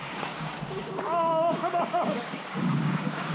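Voices chatting beside a dirt RC track, with one drawn-out call about halfway through, over the faint running of 4WD RC buggies.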